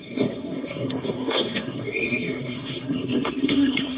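A few faint, sharp clicks of a serving utensil against a ceramic soup bowl as food is set into it. The loudest click comes about one and a half seconds in, and several more come close together near the end, over a steady low hum.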